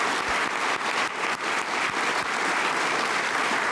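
An audience applauding steadily, with sharper individual claps standing out from the mass of clapping.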